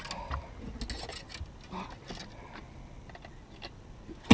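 Light clicks and knocks of people and fishing gear moving about on a boat deck, with one sharp knock near the end.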